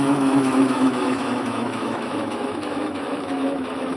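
A homemade generator's motor-driven rotor whirring with a low steady hum that slowly fades, just as its input battery is taken out.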